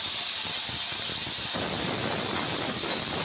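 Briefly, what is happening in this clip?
Band sawmill running and sawing a mahogany log: a loud, steady hiss with a high whine.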